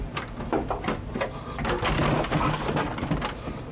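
Plastic front panel of a Gateway DX4860 desktop tower being pushed back onto its metal chassis: a run of irregular clicks and knocks as its tabs go into the case, busiest in the second half.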